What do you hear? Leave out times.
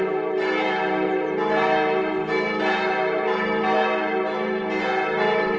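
Church bells swinging in a partial peal, only some of the tower's bells ringing: a quick, unbroken succession of overlapping strokes over a steady hum of ringing tones.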